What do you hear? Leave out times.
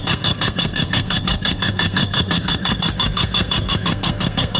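A 2-inch pneumatic piercing tool (boring 'missile') hammering rapidly and evenly as it drives through the soil. An engine runs steadily underneath.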